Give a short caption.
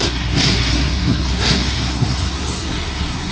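A few light clicks and taps of hand work at a stopped metal lathe's chuck and part, over a steady low hum.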